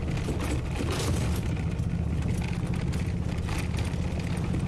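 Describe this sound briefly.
A vehicle driving along a gravel road: a steady low engine and road drone.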